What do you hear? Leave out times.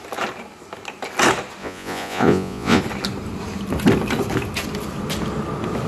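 Plastic retaining clips of a 2002 Jeep Liberty's driver door trim panel popping loose as the panel is pulled away from the door. A run of sharp snaps, cracks and knocks, with rubbing and scraping in between.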